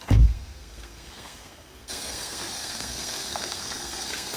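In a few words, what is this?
pouring water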